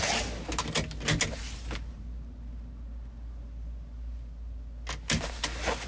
Sound effects > Vehicles
Seat belt being buckled and unbuckled in a Jeep Wrangler Sahara.
interior, automobile, auto, car, metal, vehicle, seat-belt